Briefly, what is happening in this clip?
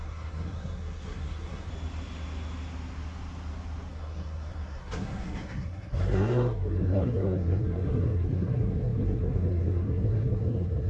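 Modified Ram race truck's V8 engine idling steadily.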